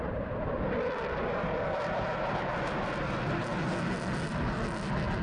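Eurofighter Typhoon's twin EJ200 jet engines, loud, in a high-speed low flyby. The pitch drops as the jet passes at the start, then a harsh rumble with a hissing edge swells through the middle and eases slightly near the end.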